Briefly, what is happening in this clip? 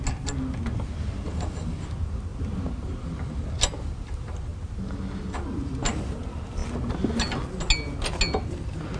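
Small metal clicks and clinks of hand-fitted hardware: a wedge block, lock washer and nut going onto a long steel bolt. The clicks are scattered and faint.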